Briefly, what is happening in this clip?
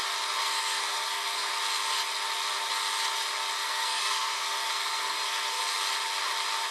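Drill press running steadily with a constant whine, its twist bit cutting into a steel flat bar.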